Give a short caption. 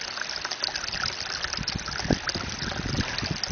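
Spring water falling in a thin stream from a mossy rock into a pond: a steady trickle and splash.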